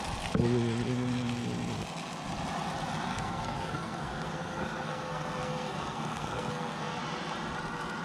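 Jetboil canister gas stove burning steadily under a foil-lined pan, a continuous hiss with a faint steady whine. A sharp click comes about half a second in, with a short low hum after it.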